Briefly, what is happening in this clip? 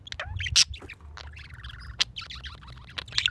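English budgerigars chirping and chattering in short, irregular calls and squawks.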